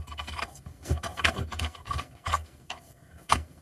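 Typing on a computer keyboard: faint, irregular keystrokes, with a pause of about a second near the end.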